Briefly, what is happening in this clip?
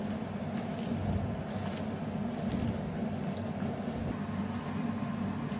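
A hand squelching and squishing through katla fish pieces coated in mustard paste, mustard oil and sliced onions in a steel bowl: wet mixing with small clicks, over a steady low hum.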